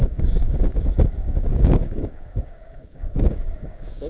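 Wind buffeting the microphone of a body-worn action camera, a loud, gusting low rumble with a few brief knocks in it.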